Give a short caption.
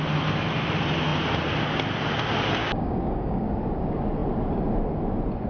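Street traffic: cars running and passing with a steady low engine hum.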